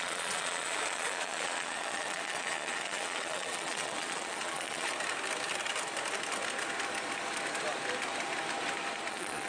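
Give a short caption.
Indistinct chatter of many people echoing in a large hall, over the running of H0-scale model trains on their track.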